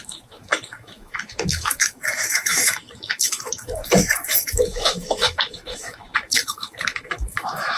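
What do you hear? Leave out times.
Close-miked eating: a person chewing and crunching handfuls of rice and crispy fried fish, with many small wet mouth clicks and crackles.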